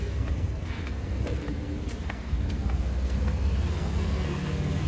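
Low, steady rumble of street traffic, with light footsteps ticking about twice a second as someone walks along the sidewalk.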